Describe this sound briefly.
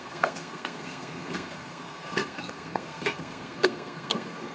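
Metal spoon clinking and scraping against a nonstick frying pan while stirring chicken pieces, over a steady sizzle from the pan.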